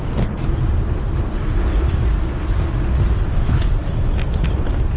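Steady low wind rumble on the microphone of a moving bicycle, with a few faint clicks.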